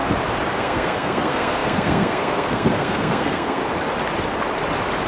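Shallow sea surf washing in over sand: a steady hiss of water and foam, with wind buffeting the microphone.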